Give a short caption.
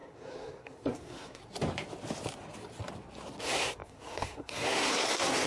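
Equipment being handled in the back of a work van.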